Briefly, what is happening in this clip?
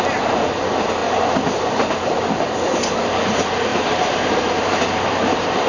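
Metre-gauge diesel railcar of the Chemins de Fer de Provence running along the line, heard from its driver's cab: a steady engine hum under continuous wheel-on-rail rumble and clatter.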